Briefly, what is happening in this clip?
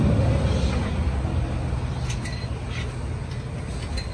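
Scattered sharp metal clinks as steel U-bolts, washers and nuts are handled and fitted against a steel boat-trailer tongue and step tube.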